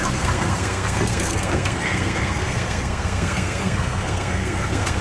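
Motorboat engine running steadily, a low hum, under a rush of wind and water as the boat moves along.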